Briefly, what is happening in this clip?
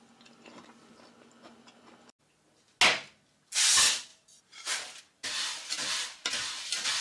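A run of cooking sounds from several short clips: metal pots, lids and utensils clanking and scraping, with short noisy bursts between silent gaps.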